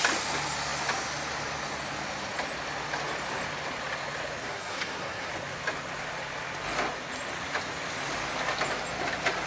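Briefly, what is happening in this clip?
Mercedes-Benz Unimog diesel engines running under load as the trucks crawl slowly across a steep off-road slope.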